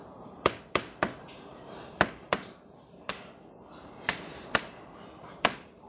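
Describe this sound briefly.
Chalk on a blackboard: about a dozen sharp, irregular taps and clicks as strokes of a curve and words are drawn.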